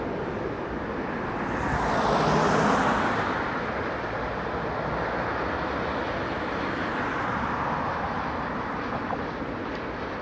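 Freight train rolling away along the track, a steady rumble of wheels on rails. About two seconds in, a louder hissing swell rises and fades over a second or so.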